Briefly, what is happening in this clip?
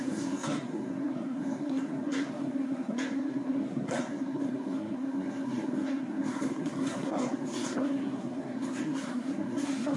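Scattered metal clanks and knocks as steel clamps are loosened and taken off a tacked steel frame, over a steady electrical hum from the arc welder.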